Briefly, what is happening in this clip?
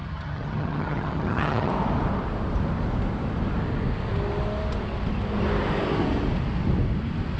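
City road traffic from a moving bicycle: a steady roar of cars and motorbikes passing close by.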